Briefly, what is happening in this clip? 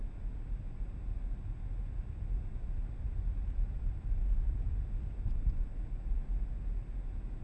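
Steady low rumble of a car driving at low speed, heard from inside the cabin through a dashcam: engine and tyre noise on the road.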